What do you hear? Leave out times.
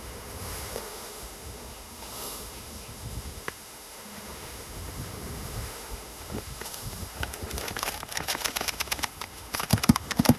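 A crowd of honeybees buzzing steadily at close range.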